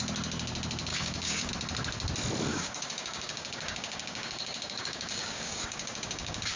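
Impact lawn sprinkler ticking rapidly and evenly as it sweeps, about ten ticks a second, with its water spray hissing louder twice.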